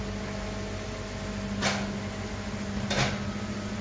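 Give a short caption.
A steady low mechanical hum, kitchen machinery running.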